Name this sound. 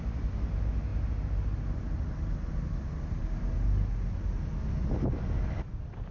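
wind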